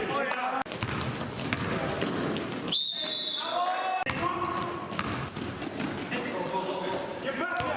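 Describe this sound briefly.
A basketball bouncing on a gym floor as players dribble and drive, with players' voices ringing in the hall.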